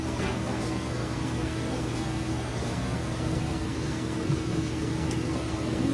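Steady hum of saltwater aquarium pumps and filtration equipment, a constant low drone with a higher tone over a faint hiss; the higher tone drops out briefly around the middle.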